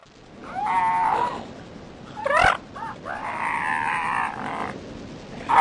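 Elephant trumpeting: a series of about five short, pitched, brassy calls with quieter gaps between them.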